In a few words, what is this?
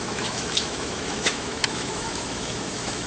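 background noise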